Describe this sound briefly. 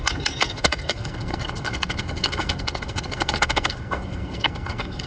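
Steel mattock chipping into stony soil beside a boulder.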